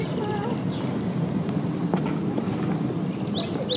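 Small birds calling, with a quick series of short, high chirps starting about three and a half seconds in, over a steady low outdoor background noise.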